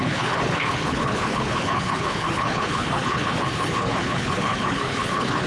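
OO gauge model steam tank locomotive running with a train of Pullman coaches, with a regular beat about four times a second over the steady background hum of an exhibition hall.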